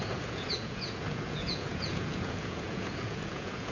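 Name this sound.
rain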